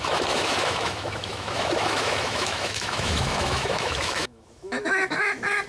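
Water sloshing and splashing as hunters wade in flooded timber, broken off abruptly about four seconds in. Then a run of loud, evenly spaced mallard quacks, about three a second, fading toward the end in the descending series of a hen mallard's call.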